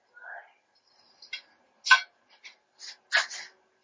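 A few faint, light clicks of steel shelving upright posts being handled and slotted together end to end, the clearest about two seconds in and another near the end.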